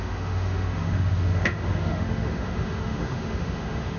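Steady low rumble of street traffic with voices in the background, and a single sharp click about one and a half seconds in.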